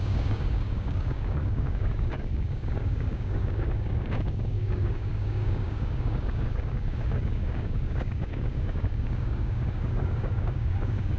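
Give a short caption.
Heavy wind noise on the microphone of a camera moving at road speed, over a steady low engine drone.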